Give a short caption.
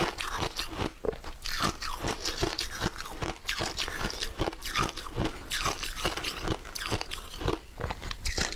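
A block of ice dusted with matcha powder being bitten into and chewed: a dense, continuous run of sharp crunches and crackles.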